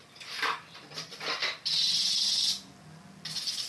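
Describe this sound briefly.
Small mosaic tile pieces clicking and tapping as they are handled and set.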